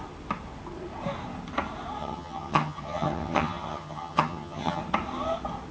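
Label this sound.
model steam engine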